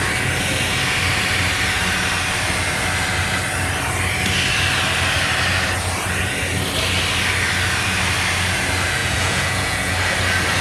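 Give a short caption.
Kärcher WD 3 wet-and-dry vacuum cleaner running, its floor nozzle drawing air across a hard floor: a steady rushing hiss over a low motor hum. The hiss thins briefly a couple of times as the nozzle moves.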